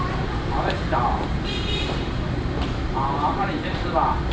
Ln., Sec., Xinsheng S. Rd. - in front of the Convenience store
in front of the Convenience store, Small alley, The old woman was calling from a public phone
Sony PCM D50 + Soundman OKM II
9 June 2012, 19:12